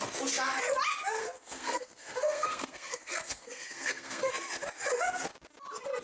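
People's voices laughing and calling out without clear words, heard from inside an inflatable plastic bubble ball, with scattered short knocks.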